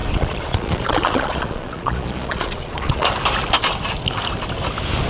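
Wind on the microphone with a steady low rush, and scattered light clicks and knocks from a pole angler handling his pole and landing net while playing a fish.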